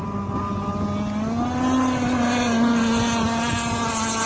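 Radio-controlled speedboat running at high speed, its motor a steady whine that rises in pitch about one and a half seconds in and then holds.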